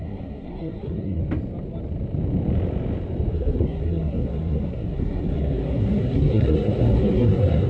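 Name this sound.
4WD ute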